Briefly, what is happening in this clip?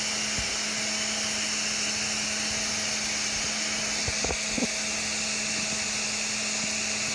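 Electric motor running steadily, giving an unchanging hum with a strong hiss over it.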